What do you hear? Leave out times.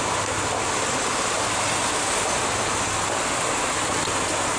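Steady road traffic noise with a low, even hum underneath.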